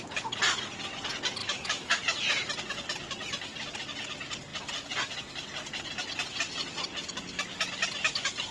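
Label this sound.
heron chick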